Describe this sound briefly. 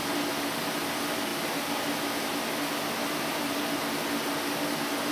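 CNC lathe turning a metal workpiece under flood coolant: steady machining noise and coolant spray hiss, with a held low hum from the running machine.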